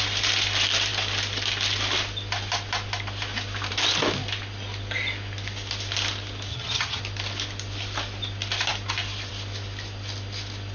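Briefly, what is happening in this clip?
Thin clear plastic bag crinkling and crackling as it is pulled open and rummaged through.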